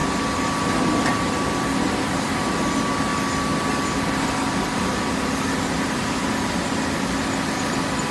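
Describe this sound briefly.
Horizontal automatic hydraulic waste paper baler running: a steady machine hum with a few held tones.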